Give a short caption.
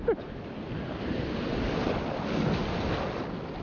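Ocean surf rushing steadily with wind buffeting the microphone.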